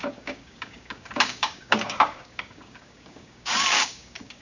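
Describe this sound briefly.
Cordless power driver with a socket backing out a lower radiator mounting screw. A few light clicks and taps come first as the socket finds the screw.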